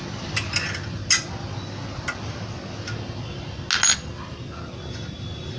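Sharp metallic clicks from the hand-turned lever of the open/close valve on a motorcycle silencer's end cap: a few light clicks, one louder click about one and a half seconds in, and the loudest, a quick double click, about four seconds in.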